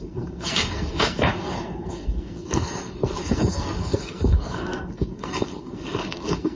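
A sheet of paper rustling and crackling as it is handled, in irregular crackles that start about half a second in.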